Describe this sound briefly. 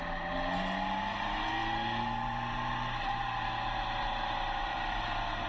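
Yamaha FJR1300's inline-four engine running hard under riding load. Its revs rise and fall briefly.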